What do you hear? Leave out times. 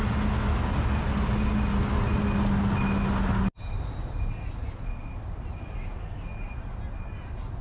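Road traffic.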